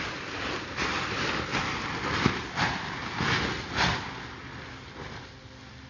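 An above-ground pool's base being dragged and pulled across the ground: a run of rough swishes, several close together in the first four seconds, then quieter, with one more near the end.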